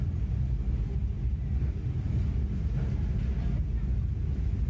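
Steady low rumble of a passenger train running along the line, heard from inside the carriage.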